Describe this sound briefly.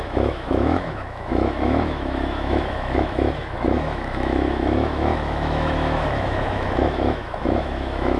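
Honda CRF230L trail bike's single-cylinder four-stroke engine running under way, its note rising and falling again and again as the throttle is rolled on and off.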